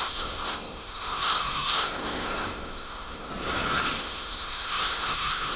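Steady hiss of dental suction drawing air and water from the implant screw access holes. There are two short, sharp high sounds, one about four and a half seconds in and one near the end.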